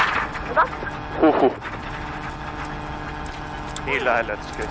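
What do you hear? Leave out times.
Rally car engine running steadily at low, even revs, heard as a muffled hum inside the cabin.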